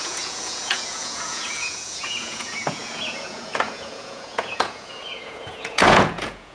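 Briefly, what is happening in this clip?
Birds chirping over a steady high drone, with scattered clicks and knocks as the front door is opened.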